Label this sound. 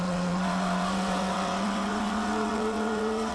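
car engine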